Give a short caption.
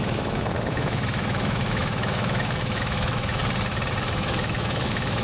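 Engine of a motorized wooden river boat running steadily under way, a constant low hum, with water splashing and rushing along the hull.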